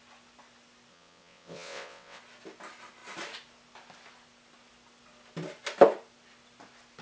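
Cardboard and foam packaging being handled: a few short bouts of rustling and scraping, then two sharp knocks close together about five and a half seconds in, the second the loudest, and a faint click about a second later.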